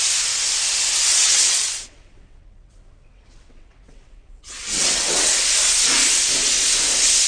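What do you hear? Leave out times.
Compressed-air spray gun hissing as it sprays primer-surfacer onto a car body: two short bursts.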